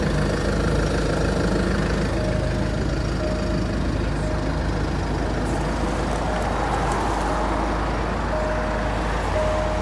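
Jaguar car idling with a steady low hum. A single-tone warning chime beeps in short notes, sparse at first, then coming regularly and louder in the last few seconds.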